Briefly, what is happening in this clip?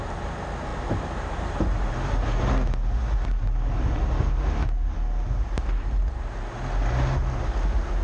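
Subaru Crosstrek's flat-four boxer engine pulling the car slowly over a rough dirt trail, its revs rising and falling several times over a steady low rumble of tyres and body noise.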